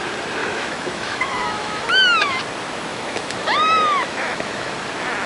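Newborn kittens mewing: three high, thin cries that rise and fall in pitch, about every two seconds, the last one the longest.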